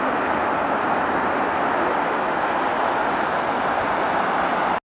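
Boeing 747-436 airliner's four Rolls-Royce RB211 jet engines, a steady rushing noise as the jet rolls out along the runway just after touchdown. The sound cuts off abruptly near the end.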